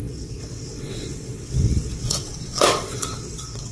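Spinning fishing reel handled in the hands: quiet rubbing and shifting of the reel body, a few light clicks, and one sharp click about three quarters of the way through.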